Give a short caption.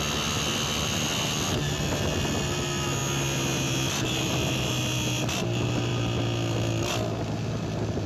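Honda CG125's single-cylinder four-stroke engine and exhaust running while the motorcycle is ridden, heard close to the muffler.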